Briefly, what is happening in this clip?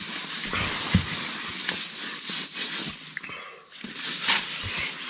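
Soft rustling of a paper tissue and nylon clothing as hands are wiped, in short bursts several times over.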